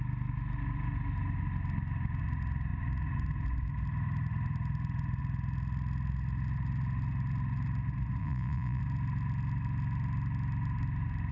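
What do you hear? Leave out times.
Motorcycle engine running steadily under way.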